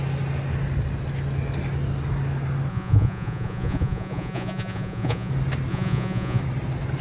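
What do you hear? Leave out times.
Suzuki 4x4's engine idling with a steady low hum.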